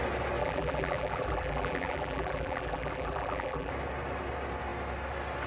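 Massey Ferguson 7720 S tractor's diesel engine running steadily under load while driving a power harrow through ploughed soil, slowly fading as the tractor moves away.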